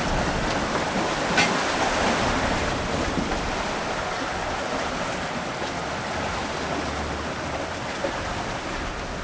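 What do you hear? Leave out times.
Ocean waves rushing and washing around a sailing yacht's hull as it sails through a rough sea.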